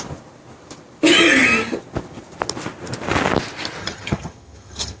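A short cough-like sound about a second in. Then a few sharp knocks and scuffles as a small dog clambers up onto soft couch cushions.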